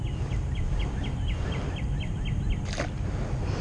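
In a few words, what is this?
bird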